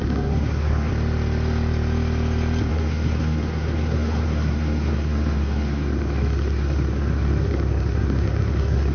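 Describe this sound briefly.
A small vehicle engine running steadily while driving slowly.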